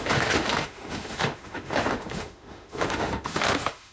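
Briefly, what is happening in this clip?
Brown kraft-paper shopping bag and cardboard box rustling and crinkling as they are shaken and swung about, in several bursts.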